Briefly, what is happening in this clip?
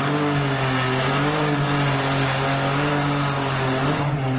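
Cadillac ATS-V's twin-turbo V6 held at high revs while its rear tyres spin in a burnout, the engine note wavering up and down over the tyre hiss.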